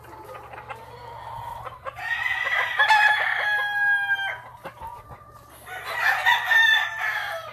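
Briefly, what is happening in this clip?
Gamecock roosters crowing in turn.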